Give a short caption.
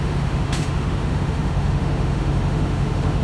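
Vehicle engines idling with a steady low hum as a Mercedes G-Class creeps slowly up onto a car carrier's steel ramp.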